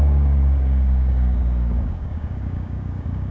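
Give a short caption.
Motorcycle engine running at a steady speed on the road, a low even engine note over wind and road rumble.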